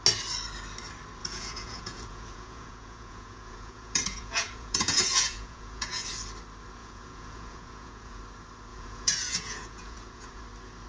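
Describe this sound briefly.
Metal spatula and slotted steel skimmer scraping and clinking against a stainless steel frying pan as shrimp are stirred and scooped out of the oil, in irregular bursts about a dozen times. A steady sizzle of frying oil runs underneath.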